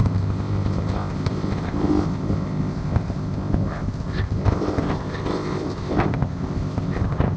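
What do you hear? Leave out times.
Motocross bike engine heard from the rider's helmet camera, revving up and down as the rider accelerates, shifts and slows around a dirt track.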